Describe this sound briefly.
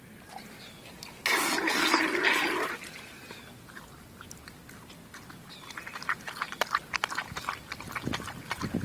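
Siberian husky lapping water non-stop from a bowl, a rapid run of wet laps and splashes.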